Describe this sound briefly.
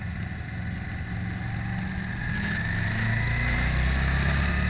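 Motorcycle engine running on the move, heard from a camera mounted on the bike.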